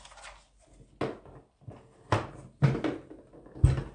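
Four short, hard plastic knocks and clicks, spaced unevenly, as a canister vacuum cleaner's floor nozzle is pushed and clicked into its storage holder on the back of the vacuum body.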